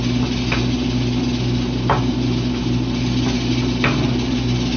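A steady low hum with three faint, sharp ticks about one and a half to two seconds apart.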